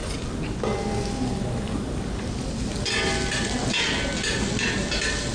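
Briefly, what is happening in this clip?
Diced onion, celery and carrot sizzling as they go into a hot stockpot.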